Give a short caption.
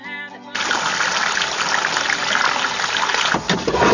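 Steady rushing hiss inside a car.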